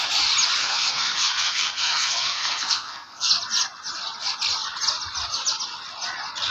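A colony of swallows chirping and twittering at their mud nests: a dense, continuous high twittering that thins about three seconds in into many separate quick chirps.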